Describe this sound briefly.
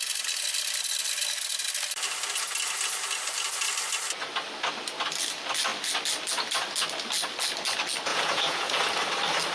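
Hand work on the metal parts of an old power tool: a screwdriver turning screws, with many small metal clicks and rattles as parts are fitted, broken by cuts between clips.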